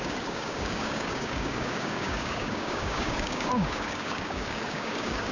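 River current rushing steadily, a close and loud water noise, with low wind buffeting on the microphone. A short sound falling in pitch cuts through about three and a half seconds in.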